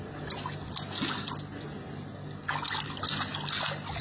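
Water splashing as a small child slaps it with both hands in a large metal tub. There are a few scattered splashes at first, then a quicker run of louder ones in the second half.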